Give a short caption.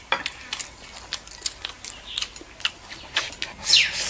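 Eating at a table: scattered light clicks and taps of chopsticks against bowls.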